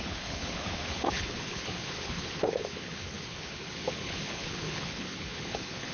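Outdoor ambience: wind rumbling on the microphone under a steady high hiss, with a few faint clicks and rustles from a metal tool picking among spiky chestnut burs, one a little louder about two and a half seconds in.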